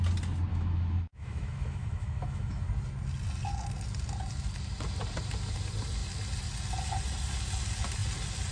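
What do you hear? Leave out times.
Sliced mushrooms sizzling faintly in a frying pan over a steady low hum.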